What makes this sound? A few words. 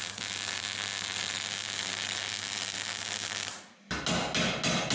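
welder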